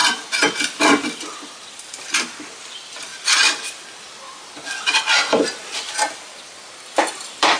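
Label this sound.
metal bending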